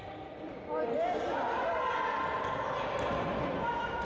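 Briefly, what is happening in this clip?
A handball bouncing on a sports-hall floor amid continual shouting and calling voices, all echoing in a large gym.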